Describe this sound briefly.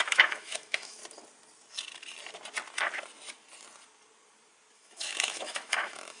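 Paper pages of a thin instruction booklet being turned by hand: several bursts of page rustling with small crisp clicks.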